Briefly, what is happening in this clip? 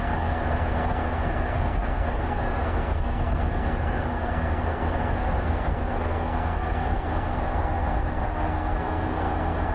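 Michelin Anakee Wild 50/50 knobby front tire humming on highway tarmac at speed, a steady droning tone about as loud as the exhaust, over the motorcycle's engine and wind rush.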